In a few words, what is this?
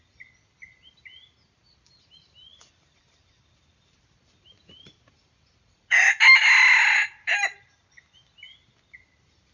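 rooster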